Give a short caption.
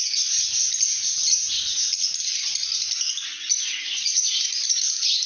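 A flock of lovebirds chirping and chattering constantly, many high, shrill calls overlapping, with a faint steady hum underneath.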